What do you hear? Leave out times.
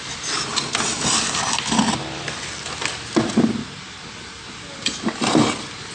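Clicks and knocks of a TV chassis circuit board being handled and turned over on a workbench while a new electrolytic capacitor is fitted, about five sharp knocks in all.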